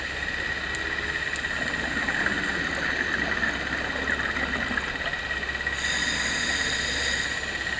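Underwater ambience of a reef dive picked up by the camera: a steady high-pitched tone under a fine crackling, with a brief brighter hiss about five and a half seconds in that lasts just over a second.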